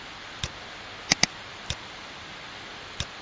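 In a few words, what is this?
computer mouse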